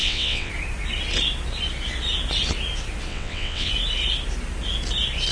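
Small birds chirping again and again in the background over a low steady hum, with a few faint clicks.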